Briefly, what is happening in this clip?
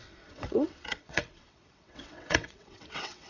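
Paper and cardboard handling as a paper-wrapped, twine-tied book is drawn out of a cardboard shipping box: scattered sharp rustles and taps.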